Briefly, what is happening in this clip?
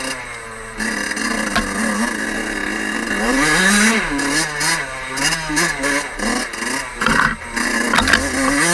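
Fantic 50 Scuderia's small two-stroke engine revving up and down over and over as the bike is ridden along a rough dirt trail, easing off now and then.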